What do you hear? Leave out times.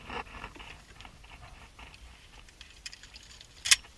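Handling noise: scattered light clicks and rustling.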